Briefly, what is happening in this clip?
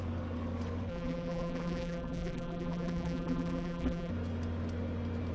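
66-inch Brush Cat rotary brush mower running steadily under power, a constant low machine hum.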